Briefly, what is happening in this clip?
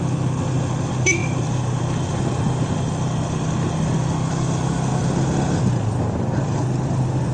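Motorcycle engine running steadily at low road speed, heard from the rider's seat with road and wind noise.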